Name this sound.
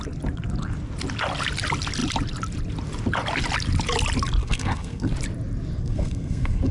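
water lapping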